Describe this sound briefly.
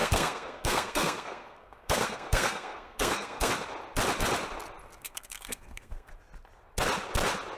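Tanfoglio Stock 2 pistol fired in quick pairs: more than a dozen shots in short strings.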